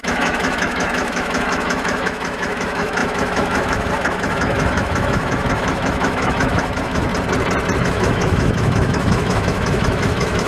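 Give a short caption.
Single-cylinder air-cooled diesel engine of a 1964 Deutz D15 tractor running with a steady knocking beat at idle.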